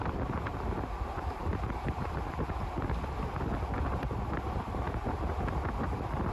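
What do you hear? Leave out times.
Wind buffeting the microphone: a loud, steady rumbling rush that flutters constantly, with no pauses.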